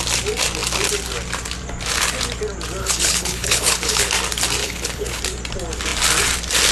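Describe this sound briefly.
Foil trading-card pack wrappers crinkling and tearing as packs are ripped open and the cards handled, in irregular rustling spells that come and go, over a steady low hum.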